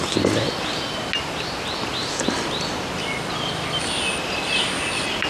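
Two sharp knocks of a cleaver striking a wooden stump chopping block while cutting grilled meat, about a second in and again near the end, over faint bird chirping.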